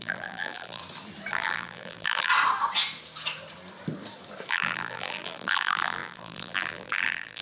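Boston Terrier puppies barking in short yaps during play: a string of brief barks, about eight in all, some bunched close together.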